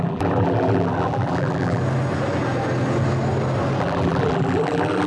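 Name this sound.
drag race car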